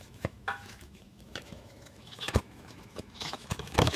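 Oversized playing cards being handled and thumbed through: about half a dozen short, light snaps and flicks of card stock, spread unevenly, as cards are slid apart and laid down.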